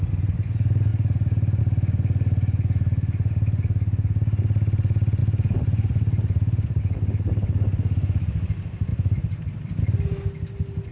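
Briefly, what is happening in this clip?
Motorcycle engine of a sidecar tricycle running steadily while under way, heard from the sidecar.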